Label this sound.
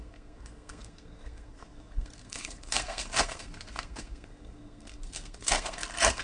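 foil wrapper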